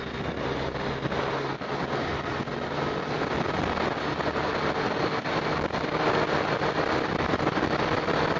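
Honda CBR1100XX Super Blackbird's inline-four engine running at highway speed under heavy wind noise on the microphone. The wind noise grows louder about three seconds in as the bike speeds up.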